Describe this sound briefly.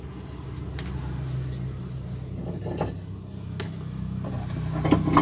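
Metal hand tools being put down and picked up on a workbench: a few light clicks.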